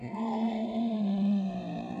Zombie scream
For when a zombie is in pain or dies or even when it is giving you a warning
Multiuse, You, Why, Tags, Still